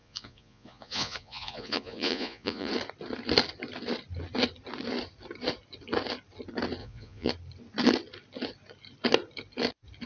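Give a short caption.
Crunching and chewing of crispy Roumi-cheese bread crisps: many sharp crunches from repeated bites.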